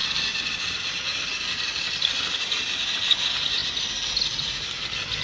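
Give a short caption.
Battery-powered Mattel TrackMaster toy engine running on plastic track: a steady high whir of its small motor and gears over a low rattle of wheels on the track.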